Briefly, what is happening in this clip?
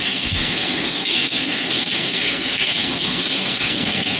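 Steady patter of dripping water, like light rain falling on hard ground.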